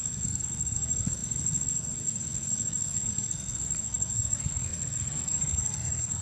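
Steady, high, thin drone of insects, with a low rumble of wind buffeting the microphone beneath it.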